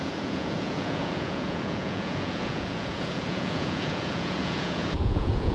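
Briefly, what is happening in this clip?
Sea surf washing and surging between coastal rocks, a steady rushing wash.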